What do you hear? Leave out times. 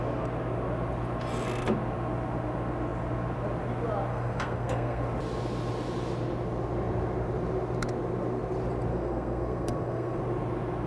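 Steady low electrical and machinery hum of a factory floor, with scattered light clicks and two brief rustles from handling the open crane control box and clamping a current module onto the wiring.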